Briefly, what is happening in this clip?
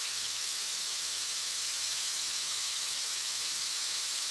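Diced pork sizzling as it fries in coconut oil in a nonstick frying pan, being browned. A wooden spatula taps and scrapes the pan over and over as the pork is stirred.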